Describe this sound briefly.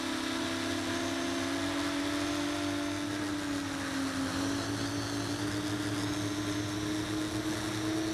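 An FPV racing quadcopter's brushless motors and 5-inch propellers whining steadily, the pitch following the throttle.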